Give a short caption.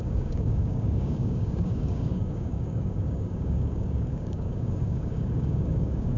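Car driving at steady speed on a highway, heard from inside the cabin: a steady low rumble of tyre and road noise.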